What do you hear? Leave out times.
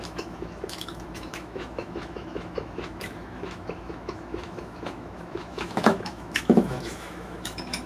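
Close-up eating sounds: chewing and biting into stir-fried pork rice and kimchi sundae, with a wooden spoon and chopsticks clicking and scraping against plastic takeout trays.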